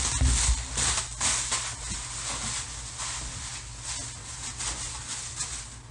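Plastic bubble wrap crinkling and rustling as it is handled, with a soft thump about half a second in; the rustling is busiest in the first second and a half and grows sparser and fainter after that.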